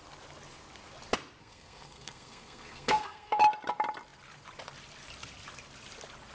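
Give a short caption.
Axe blows splitting firewood on a chopping block: a series of sharp, irregular strikes, some with a short ringing clink.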